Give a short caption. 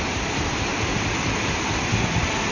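Strong storm wind and churning river water rushing steadily as one even noise, with no breaks or distinct events.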